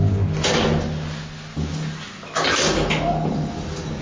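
Graham Brothers traction elevator car coming to a stop: the drive's steady hum fades out in steps, with a sharp clack about half a second in and a louder clattering clunk just before three seconds.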